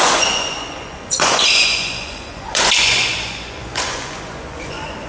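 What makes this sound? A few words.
badminton racket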